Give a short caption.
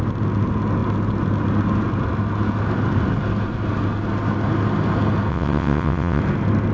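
Car cruising at motorway speed, heard from inside the cabin: a steady drone of engine and tyre-on-road noise with a constant low hum.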